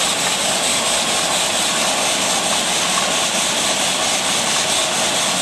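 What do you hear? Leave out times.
A steady, loud hissing noise with no rhythm and no knocks or clinks.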